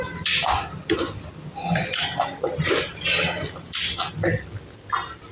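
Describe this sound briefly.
Close-miked chewing and crunching as people eat with their fingers, including crisp bites of raw cucumber slices. It comes as irregular sharp crunches.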